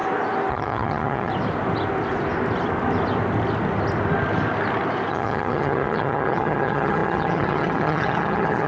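Boeing 777 airliner on landing approach with its gear down, its twin GE90 turbofans growing steadily louder as it comes nearly overhead: a broad jet rumble with a steady engine whine over it.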